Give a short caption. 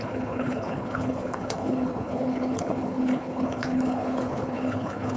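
European badger chewing and crunching chips close up, a run of quick, irregular wet clicks and crunches from its jaws, over a faint steady low hum.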